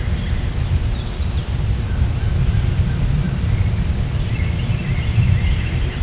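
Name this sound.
bird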